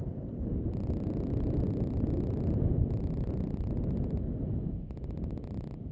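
Wind buffeting the microphone of a pole-held camera during a tandem paraglider flight: a loud, steady low rumble, with a fast flutter near the end.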